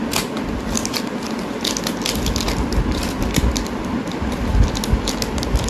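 Plastic packaging of a screen protector being picked open and handled, giving a scatter of small crinkles and clicks.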